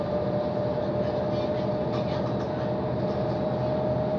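Mercedes-Benz O 530 Citaro city bus under way, heard from inside the passenger cabin: a steady engine and road drone with a constant high whine running through it.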